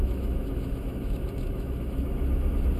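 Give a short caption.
A car driving at low speed on a snow-covered road, heard from inside the cabin: a steady low engine and road rumble.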